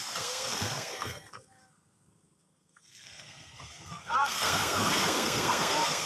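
Sea surf rushing on a beach, with wind noise on the microphone. It drops to near silence about two seconds in and comes back louder about four seconds in, and men's voices call out over it near the end.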